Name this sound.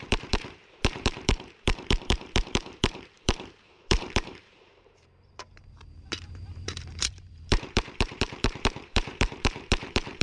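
pistol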